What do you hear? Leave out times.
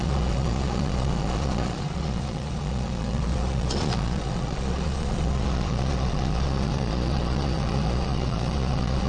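JCB backhoe loader's diesel engine running continuously as the loader works mud with its front bucket, its engine note shifting several times as the load and throttle change.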